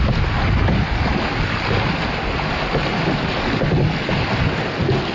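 Rushing whitewater around a canoe running a river rapid, with scattered splashes and knocks of paddle strokes. Wind buffets the microphone with a low rumble in the first second or so.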